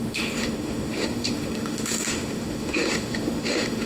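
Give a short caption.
Crunching and chewing of raw green bell pepper.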